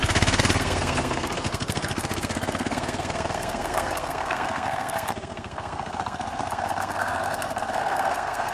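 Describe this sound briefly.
A plastic toy auto rickshaw being run by hand.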